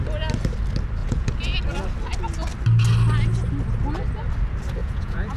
park, Venloer Str./ Kanalstr., Köln - basket ball player
place revisited: kids and parents playing basket ball on a sunny Sunday afternoon in winter, 10°C. nice sound of the ball hitting basket and bars
(PCM D50, Primo EM172)
Germany, 5 January, 14:00